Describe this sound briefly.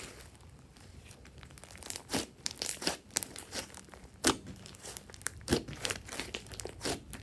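Hands kneading, squeezing and pulling apart a thick beige slime, giving irregular sharp pops, clicks and crackles, some in quick clusters.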